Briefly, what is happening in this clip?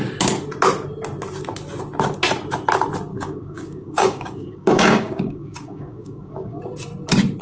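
A small precision screwdriver turning four screws out of a mini speaker's clear plastic housing. Irregular small clicks and ticks of metal on plastic, with a few short scratchy clusters as screws work loose.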